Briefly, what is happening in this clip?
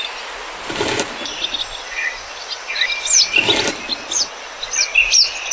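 A flock of barn swallows twittering.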